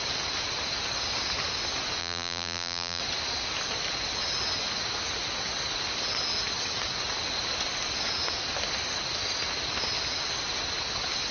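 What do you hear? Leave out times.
Steady high-pitched insect drone over an even hiss.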